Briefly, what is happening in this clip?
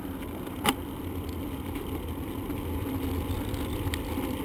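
Steady rumble of wind on the microphone and road noise while riding a bicycle.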